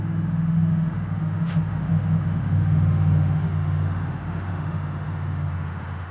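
A motor running steadily, giving a loud low hum whose pitch shifts slightly a couple of times.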